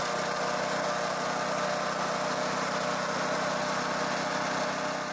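Chaff cutter machine running steadily, its rotating cutter blades and drive making a constant mechanical drone. The sound fades out near the end.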